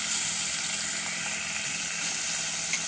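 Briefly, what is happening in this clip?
Fish pieces sizzling steadily as they shallow-fry in hot oil in a kadai, with a few light clicks of a metal spatula against the pan as the pieces are turned.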